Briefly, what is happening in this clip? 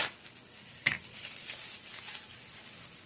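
Bubble wrap crinkling and rustling as it is unwrapped by hand.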